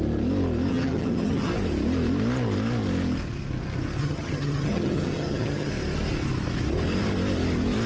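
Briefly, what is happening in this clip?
1996 Suzuki DR350SE's single-cylinder four-stroke engine under way on a dirt trail, heard close from the bike, its revs rising and falling over and over as the throttle is worked, with a steady rush of wind and riding noise behind it.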